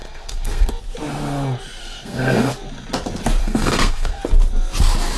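A taped cardboard shipping case being cut and its flaps pulled open, with two spells of scraping, tearing noise: about three and a half seconds in and again near the end.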